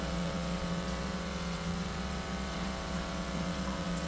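Steady electrical mains hum: a low buzz with many even overtones that holds unchanged throughout.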